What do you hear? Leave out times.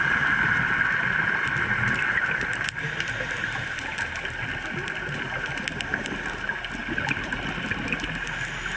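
Underwater sound picked up by an action camera sealed in its waterproof housing: a steady muffled water hiss with a constant mid-pitched hum that swells and fades slowly.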